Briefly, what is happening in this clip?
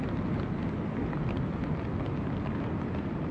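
River ice drift: a steady rushing noise of ice floes and slush carried on the current, sprinkled with small crackles and clinks of ice, over a low wind rumble on the microphone.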